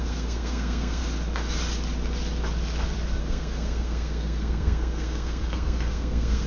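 Steady low hum of a window-type air conditioner running, with a few faint clicks and rustles of movement.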